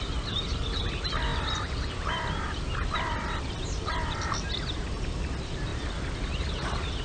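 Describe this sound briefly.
Birds singing and calling over a low, steady outdoor rumble.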